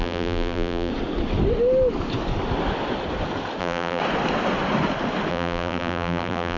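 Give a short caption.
Surf washing over and against shoreline rocks, with wind buffeting the microphone.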